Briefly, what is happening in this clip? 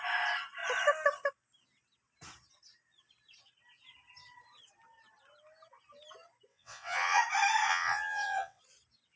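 A flock of chickens clucking softly.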